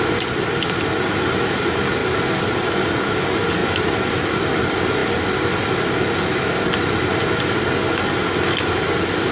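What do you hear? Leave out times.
A steady hiss like a fan, with a faint high whine and a few faint ticks.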